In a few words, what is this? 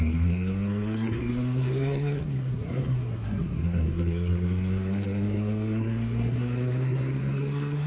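car engine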